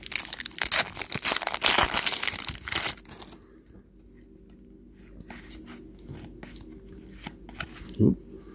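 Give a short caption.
Foil wrapper of a trading card pack being torn open and crinkled.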